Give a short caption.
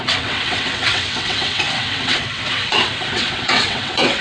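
Fried instant noodles sizzling in a stainless steel wok as a spatula stirs and tosses them.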